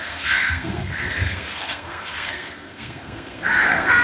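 Crows cawing several times in short harsh calls, the loudest one near the end.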